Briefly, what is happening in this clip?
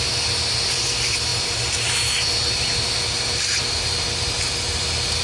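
Vacuum cleaner running steadily with a thin high whine, sucking wasps off their nest through a plastic tube into a clear canister.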